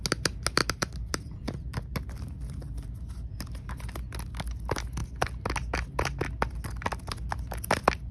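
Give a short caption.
Clear plastic wrap on a small blind-box toy package crinkling and crackling as fingers pick and peel at it, in many short irregular crackles.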